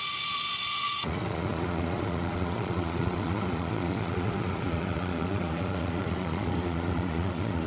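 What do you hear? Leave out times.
EP1M electric locomotive pulling out with a train.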